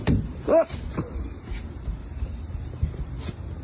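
A thrown toy basketball landing with two quick knocks right at the start, followed by a person's short 'Oh' reacting to the shot.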